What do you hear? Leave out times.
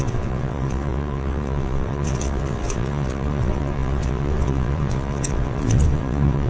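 Road noise inside a moving car's cabin: a steady rumble of engine and tyres at cruising speed, with small rattles and ticks scattered throughout.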